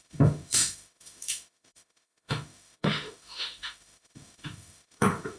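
K'nex plastic rods and connectors clicking and snapping together by hand, with knocks as pieces are set down on a wooden table. The clicks come irregularly, the loudest about half a second in and again near the end.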